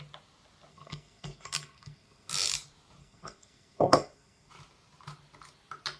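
Small metal clicks and scrapes of a socket tool working the 8 mm nuts on a VW ignition coil's ignition module, with one louder knock about four seconds in.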